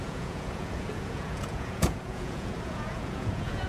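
Steady low rumble of a car idling close by, with faint voices, and a single sharp click about halfway through.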